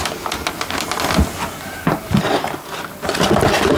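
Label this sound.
paper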